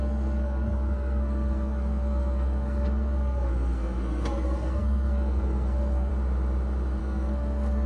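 Cat 306 mini excavator's diesel engine running steadily under load with a constant whine, heard from inside the cab while the boom is worked. The whine dips briefly about halfway through.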